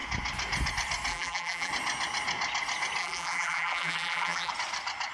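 Small geared electric motor of a toy tractor trailer whirring steadily as the tipper bed lifts, with a rattling pour of small nuts into a plastic hopper about three and a half seconds in.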